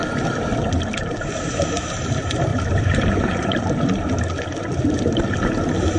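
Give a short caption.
Underwater sound on a scuba dive: a steady low rumble of water against the camera.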